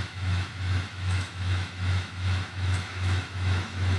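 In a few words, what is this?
hum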